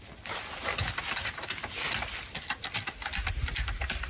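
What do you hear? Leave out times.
Long-handled garden tool scraping and scratching through soil and dry leaves in quick, irregular strokes, working fertilizer into the ground around raspberry canes.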